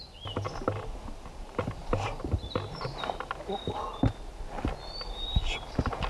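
Boots scuffing and knocking on rock and roots as hikers scramble up a steep mountain trail, with one sharp knock about halfway through. Small birds chirp and whistle in the forest through the first part.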